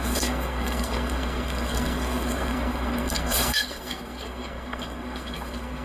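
Eating from a plate: faint clicks of cutlery against the plate over a steady low hum, with one sharper clink a little under three and a half seconds in, where the hum stops.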